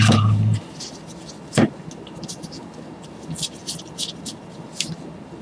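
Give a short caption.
Gloved hands handling a stack of trading cards, sliding and flicking through them. A brief rustle comes first.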